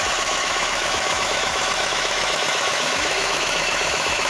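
Battery-powered toy sewing machine (My Home Little Tailor) running steadily, its needle mechanism making a fast, even rattle as it stitches through cloth.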